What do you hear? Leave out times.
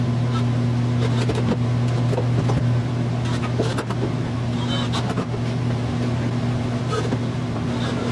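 A steady low hum throughout, with irregular clicks and knocks as a cordless drill drives screws into a pine drawer and the wood is handled.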